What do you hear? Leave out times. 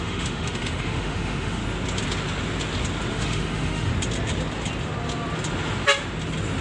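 Bus engine and road noise running steadily.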